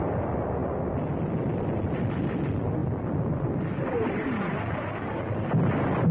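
Battle sound of artillery and gunfire: a dense, continuous rumble of firing. A falling whistle comes about three and a half seconds in, and sharper reports follow near the end.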